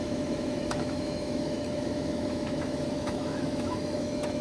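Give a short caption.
Laser cutting machine running steadily as it cuts: an even mechanical hum with a constant tone over it, and a few faint clicks.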